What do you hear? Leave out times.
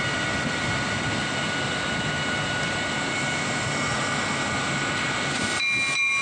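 Metra Electric Highliner bilevel electric multiple-unit train rolling past as it slows into the station. First comes a steady high whine.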